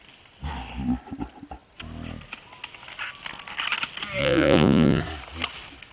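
A few heavy thuds on the ground, then a short groan and a long, loud yell from a man.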